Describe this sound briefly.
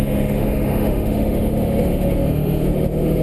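2012 Ford Mustang GT's 5.0-litre V8 heard from inside the cabin at speed on a race track. The engine pitch rises and falls as the car accelerates and slows through the corners.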